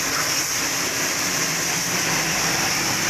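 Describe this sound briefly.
High-pressure water jet from a small plunger-pump pressure washer spraying a motorcycle's engine and exhaust: a steady hiss of spray over the hum of the running pump.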